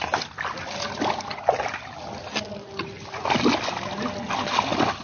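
Irregular splashing and sloshing of shallow muddy water as bare hands grope in the mud, with faint voices in the background.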